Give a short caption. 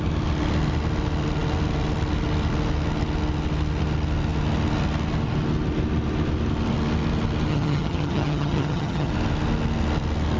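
Piper J-3 Cub's engine and propeller running steadily in cruise flight, heard from inside the open cockpit with a rush of air over it.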